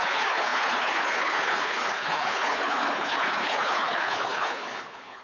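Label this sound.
applause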